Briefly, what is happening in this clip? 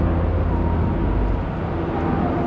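Steady low rumble of travel noise, road and wind noise while moving, heavy in the bass and unbroken.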